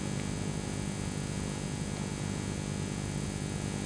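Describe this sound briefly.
Steady electrical mains hum with hiss, unchanging throughout, with no speech over it.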